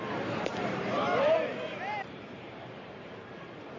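A single sharp pop of a pitched baseball, a 90 mph sinker, smacking into the catcher's mitt about half a second in, over steady ballpark crowd noise with faint voices.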